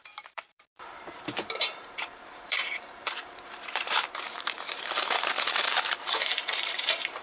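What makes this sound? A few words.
coffee dripper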